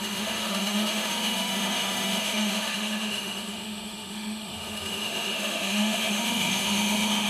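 A ball bearing held against a spinning copper faceting lap, whirring steadily as the lap drives it round, pressing diamond powder into the copper. It grows louder just after the start, eases off midway, then swells again.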